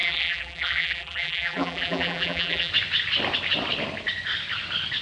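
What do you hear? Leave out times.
Birds chirping and twittering steadily, with scattered short rustles and soft knocks of a small animal moving on a towel.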